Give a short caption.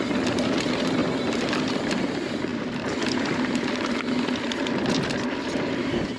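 Mountain bike descending a dirt trail.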